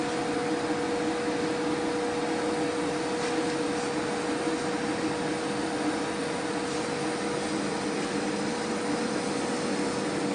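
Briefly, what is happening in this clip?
Steady machine whirr with a constant hum, like a running fan.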